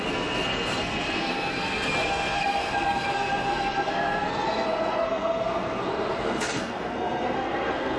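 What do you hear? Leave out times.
An R160 New York City subway train pulls out of the station and gathers speed with a steady loud rumble.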